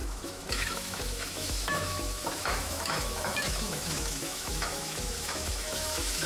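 A metal spoon stirring and pressing tuna chunks down into thick, bubbling fish-curry gravy in a metal pot, with a bubbling hiss throughout and the spoon clinking against the pot several times between about 1.5 and 3.5 seconds in.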